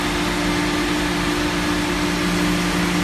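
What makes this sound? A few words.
machine hum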